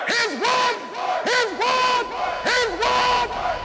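Many loud shouting voices, overlapping calls that each rise sharply and hold a high note, several a second.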